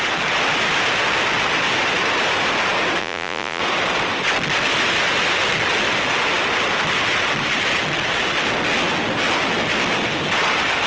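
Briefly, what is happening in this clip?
Dense, steady roar of naval gunfire with no single shots standing out, muffled on an old film soundtrack.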